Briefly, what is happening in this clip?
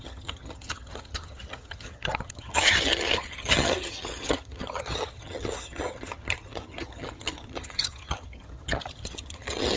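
Close-up crunching and chewing of deep-fried vegetable pockets (cai hezi) with crisp pastry shells.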